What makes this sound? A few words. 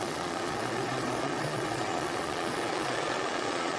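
ocean waves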